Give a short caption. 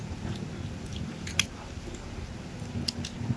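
Small plastic Rubik's cube being turned in a child's hands: faint, scattered clicks.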